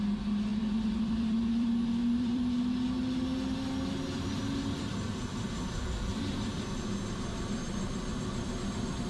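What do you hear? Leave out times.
Airbus H125 (AS350 B3e) helicopter's Arriel 2D turboshaft engine and rotor running loudly and steadily.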